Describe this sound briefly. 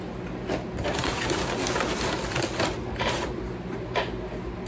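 Close-up eating sounds: a person chewing a bite of spicy chicken burrito.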